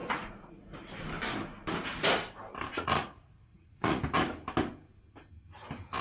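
A string of separate knocks and clatters, the sharpest about two seconds in and three more in quick succession around four seconds in.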